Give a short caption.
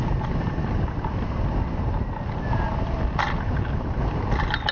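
Steady rush of wind on the microphone from the airflow over a hang glider in flight under tow.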